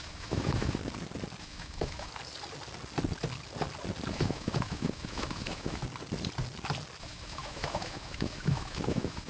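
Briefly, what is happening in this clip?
Loud wind buffeting the microphone, over short irregular splashes and slaps of water around a sit-on-top kayak.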